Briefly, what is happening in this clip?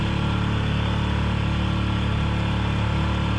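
Honda four-stroke outboard motor running steadily at cruising speed, pushing the small boat along, with water rushing past the hull.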